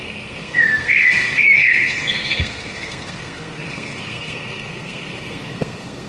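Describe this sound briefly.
Birds singing in short runs of quick chirping notes.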